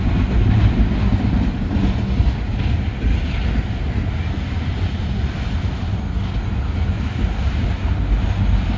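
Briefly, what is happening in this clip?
Freight train of flatcars carrying trash containers rolling past, a steady heavy rumble with constant clatter of steel wheels on the rails.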